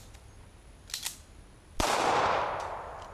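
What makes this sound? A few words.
pistol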